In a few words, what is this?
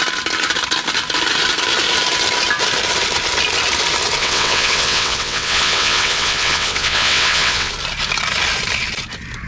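clam shells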